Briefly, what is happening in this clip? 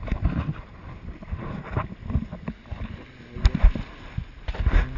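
Irregular splashing, knocks and scuffs of a person wading out of shallow water and stepping over stones and tree roots, heard through a body-worn action camera that bumps with each move. A few sharp knocks stand out.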